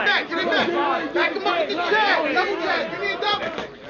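Crowd of spectators chattering and calling out, several voices overlapping.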